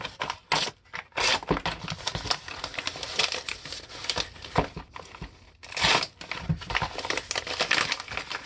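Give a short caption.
A yellow padded paper envelope being folded, crumpled and pulled open by hand: irregular crinkling and crackling of paper, with a few sharper rips.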